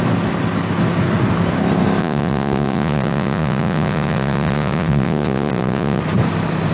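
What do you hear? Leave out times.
Yamaha MT-07 parallel-twin engine running through an aftermarket IXIL exhaust.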